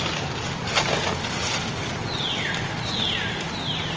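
Three high, clear calls in the second half, each a whistle falling in pitch in under half a second, over a steady outdoor hiss, with a single sharp click about a second in.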